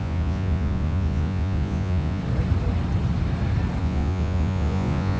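Steady street traffic noise: a low, even rumble of passing vehicles.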